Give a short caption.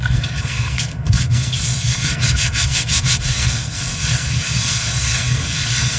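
Scissors snipping through paper.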